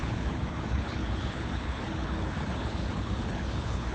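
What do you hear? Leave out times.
City street traffic noise: a steady low rumble of cars passing on a downtown street.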